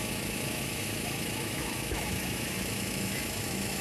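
Fireworks display ambience: a steady wash of background noise, broken once about two seconds in by a single short firework thump.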